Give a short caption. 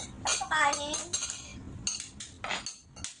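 Spoons clicking and clinking against plates and a serving bowl during a meal, a scatter of short sharp taps.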